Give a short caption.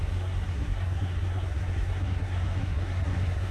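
Diesel engine of heavy construction equipment idling, a steady low hum that holds even throughout.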